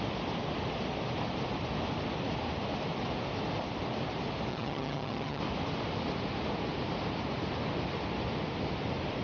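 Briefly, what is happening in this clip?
Whitewater river rapids rushing, loud and steady throughout.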